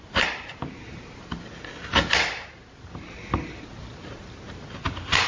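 Paring knife slicing through strawberries and knocking on a plastic cutting board: a few sharp taps one to two seconds apart.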